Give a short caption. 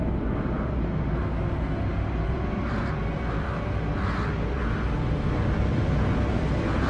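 Rushing, rumbling air noise on a freefalling skydiver's onboard camera.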